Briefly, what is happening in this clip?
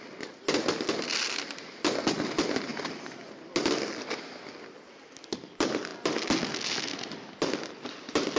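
Aerial fireworks bursting: a rapid run of sharp bangs and crackles.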